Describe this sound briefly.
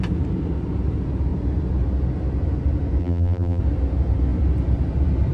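DAF XF480's PACCAR MX-13 six-cylinder diesel idling, a steady low rumble heard inside the cab.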